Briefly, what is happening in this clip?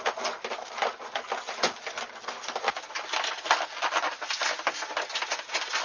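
Plastic wrapping film crinkling and crackling as it is cut with scissors and pulled off a cardboard box, a dense, continuous run of small crackles.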